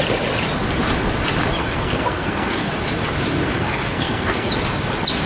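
Chickens clucking faintly, with a few short high chirps near the end.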